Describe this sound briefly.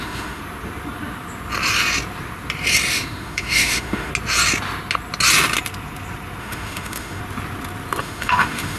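A knife blade scraping in a run of short rasping strokes over birch-bark tinder to light a fire.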